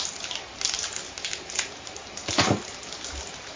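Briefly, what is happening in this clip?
Eating of a sour candy snack: many small irregular clicks and crinkles of chewing and of the snack packet.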